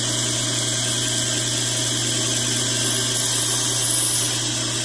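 Belt surface grinder running steadily with a steady motor hum, its fine abrasive belt grinding a hardened steel knife blade as the table carries the blade beneath it. This is a light truing pass that throws plenty of sparks but removes very little metal.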